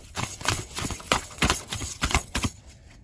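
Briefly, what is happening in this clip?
Tarot cards being handled, drawn and tapped on the table.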